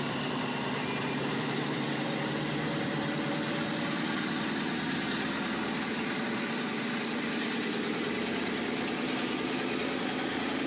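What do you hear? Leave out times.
Diesel-hauled passenger train rolling slowly past, the locomotive's engine running with a low hum and a high whine that rises slowly in pitch.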